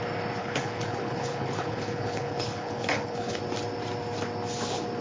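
A few light clicks and rustles of a truck's wiring harness being handled, over a faint steady background hum. The loudest click comes about two and a half seconds in.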